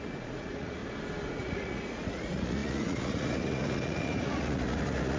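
Single-decker bus approaching and passing close, its engine growing louder as it pulls through, with a thin whine from the drivetrain that rises in pitch about two seconds in and then holds steady.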